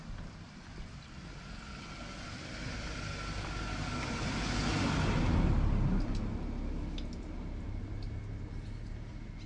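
A motor vehicle passing close by: engine and tyre noise build over several seconds, peak just past the middle and then fade, leaving a low steady hum.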